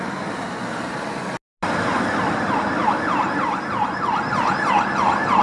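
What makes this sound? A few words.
siren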